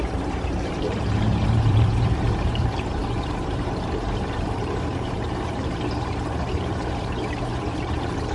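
Water running steadily in a goldfish tank, a continuous trickling, pouring sound, with a low rumble swelling about one and a half seconds in.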